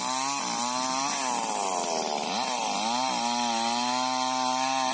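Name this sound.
chainsaw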